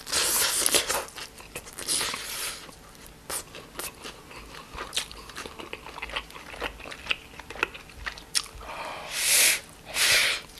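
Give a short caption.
Close-miked eating of grilled mackerel: crunchy bites into the fish and steady wet chewing.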